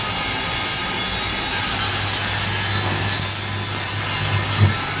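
Stick arc welding on a steel truck wheel rim: the arc's steady crackling hiss comes in about one and a half seconds in and stops about three seconds later with a short click, with the welder's low hum under it. A steady machine noise runs underneath throughout.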